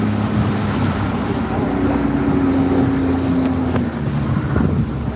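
Outboard motor of a fibreglass fishing boat running under way, its note shifting up for a couple of seconds midway, with wind buffeting the microphone and water rushing past the hull.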